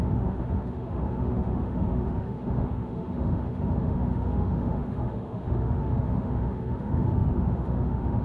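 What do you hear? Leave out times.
Steady low rumble of a car heard from inside the cabin, rising and falling a little in loudness without a break.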